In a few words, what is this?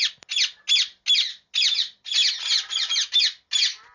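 parakeet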